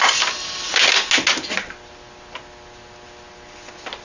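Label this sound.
plastic parts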